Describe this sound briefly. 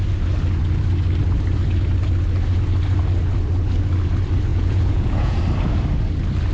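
Whale-watching boat's engine running with a steady low hum, under the noise of wind and choppy water.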